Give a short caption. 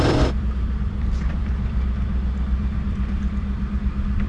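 Bass boat outboard motor running at speed, with wind and water rush on the microphone.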